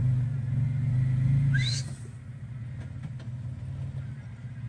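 Mitsubishi Montero's engine running under load, louder for about two seconds and then easing back to a lower, steady rumble. A short rising squeak sounds just as it eases off.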